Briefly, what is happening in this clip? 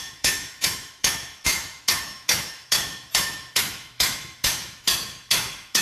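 Hammer driving a steel bolt through the pivot holes of a steel log grapple.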